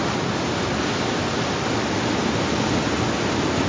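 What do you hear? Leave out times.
Sea surf.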